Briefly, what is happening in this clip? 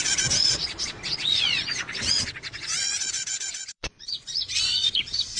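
A loud, dense chatter of many small songbirds calling over one another, with rapid chirps, trills and whistled glides.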